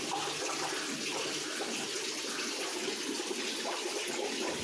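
Water running steadily through the PVC waste-drain pipe of a fish-breeding tank, its valve opened to draw off the waste.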